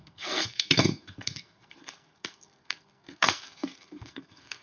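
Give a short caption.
Cardboard trading-card boxes and packs being handled: irregular knocks and taps as boxes are moved and set down, and crackling as plastic wrapping is torn off.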